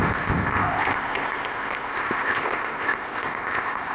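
Crowd applauding in a large hall. Individual hand claps stand out at several a second and thin out a little after about a second.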